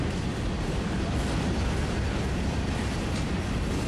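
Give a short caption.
Freight train of covered hopper cars rolling past at close range: a loud, steady rumble of steel wheels on rail with wheel clicks.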